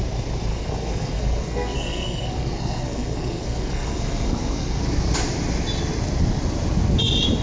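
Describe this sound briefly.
Steady low rumble of a car engine running and street traffic.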